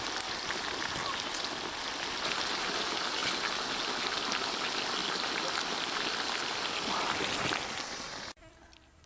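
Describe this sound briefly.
Chicken pieces and mushrooms sizzling in hot oil in a wok, a steady hiss with small crackles and spits.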